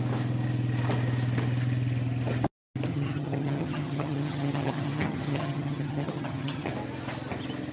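Motorcycle rickshaw engine idling close by, a steady low drone that breaks off twice for a split second.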